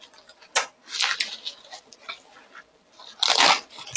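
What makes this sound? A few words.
bubble wrap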